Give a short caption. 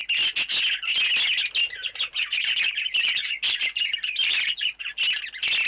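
Budgerigars chattering and squawking.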